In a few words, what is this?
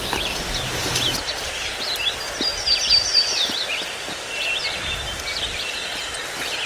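fig gathering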